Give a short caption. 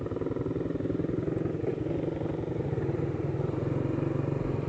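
Motorcycle engine running while under way.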